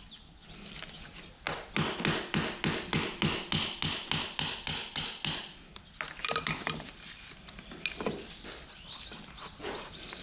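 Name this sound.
hammer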